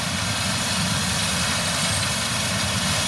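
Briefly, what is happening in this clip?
Claas Lexion 770 TT tracked combine harvester working under load as it harvests rapeseed: a loud, steady drone of engine and threshing machinery that never lets up.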